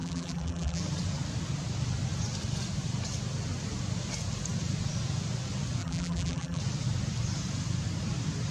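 Steady low outdoor rumble with a faint hiss over it, unchanging throughout.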